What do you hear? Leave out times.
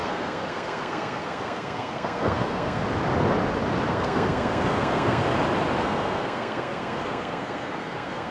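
Small waves breaking and washing onto a sandy beach.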